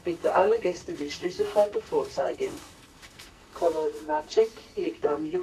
Asker, Norwegen - Ferry to Oslo - announcement on board
On the ferry from Kiel to Oslo. The sound of the arrival announcement on board in german and english language.
international sound scapes - topographic field recordings and social ambiences